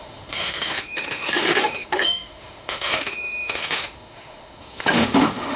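Plates and a plastic bag clattering and rustling in irregular bursts as things are moved about the counter. Near the end comes a louder clunk as the basket drawer of a T-fal air fryer is pulled open.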